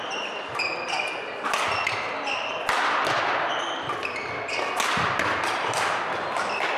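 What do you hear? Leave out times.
Badminton rally in a sports hall: sharp hits of rackets on the shuttlecock.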